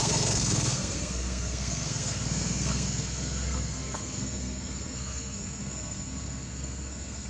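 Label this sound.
engine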